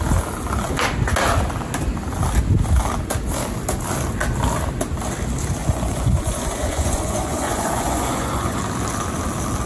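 Skateboard on pavement: two sharp clacks of the board about a second in, then a scatter of smaller clacks and knocks. After that comes the steady low rumble of the wheels rolling along the path as the skater rides off.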